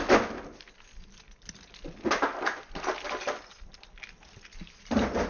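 Loose plastic LEGO bricks clattering and rattling together in three bursts, about two to three seconds apart.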